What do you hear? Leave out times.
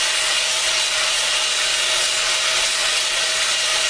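Angle grinder with a flap disc running steadily while skimming the outer layer off a cattle horn: a steady motor whine under a coarse grinding hiss.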